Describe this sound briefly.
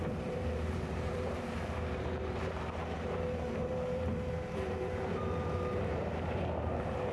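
Caterpillar 272D2 skid steer's diesel engine running steadily under load, with a held hydraulic whine, while it drives and works its bucket.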